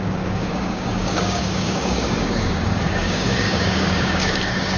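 A road vehicle's engine running with a steady low hum, while road noise slowly grows louder.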